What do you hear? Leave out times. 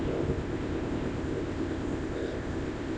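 Motor of a small open fishing boat running steadily under way, a constant even hum mixed with the rush of water and wind.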